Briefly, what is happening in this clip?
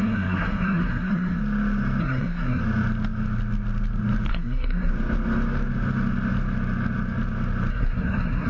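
Motorcycle engine running under way, heard from a camera mounted on the bike, with steady wind rush.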